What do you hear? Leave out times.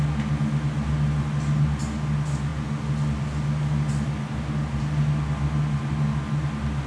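A steady low drone: several deep tones held without change, with a few faint, short clicks over it.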